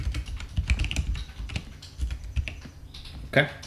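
Typing on a computer keyboard: a run of quick, irregular key clicks that stops about three seconds in.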